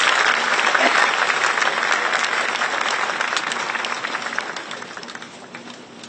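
Audience applause, many hands clapping, dying away over the last couple of seconds.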